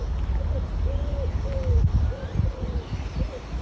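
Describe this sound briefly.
A pigeon cooing: a run of soft, low, repeated notes in short phrases. A low rumble of wind on the microphone runs underneath.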